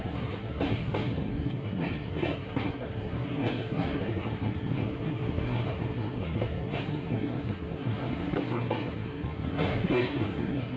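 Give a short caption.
Brahmaputra Mail's passenger coaches rolling along the track: a steady rumble with the clickety-clack of wheels over rail joints, heard from the moving coach.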